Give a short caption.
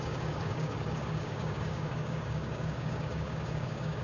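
Engine of a 2020 Freightliner M2 106 medium-duty truck idling steadily.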